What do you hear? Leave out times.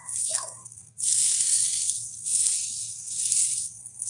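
Leaves and shrub branches rustling as they are pushed through and brushed against.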